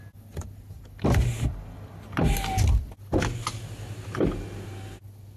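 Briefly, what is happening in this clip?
Car interior trim being handled: scattered clicks, taps and knocks from panels and fittings over a low steady hum.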